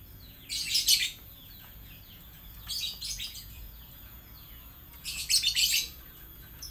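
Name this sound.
canary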